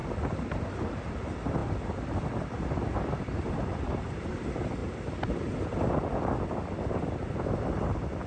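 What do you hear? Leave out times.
Wind buffeting a microphone held out of the window of a moving passenger train, over the steady running rumble of the coaches on the rails.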